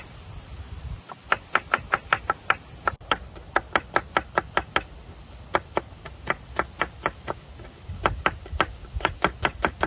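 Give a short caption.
Chef's knife chopping garlic on a wooden cutting board.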